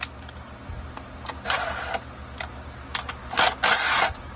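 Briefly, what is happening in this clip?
Clicks and clinks of small parts and hand tools on a workbench during a chainsaw teardown.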